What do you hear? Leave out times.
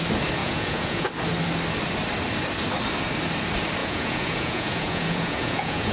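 A Wohlenberg 137 paper-cutting line running.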